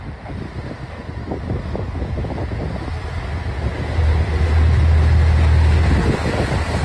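Single-car JR Hokkaido KiHa 54 diesel railcar pulling away from the station under power. Its diesel engine note builds, with a deep hum at its loudest from about three and a half to five and a half seconds in as the car passes beneath.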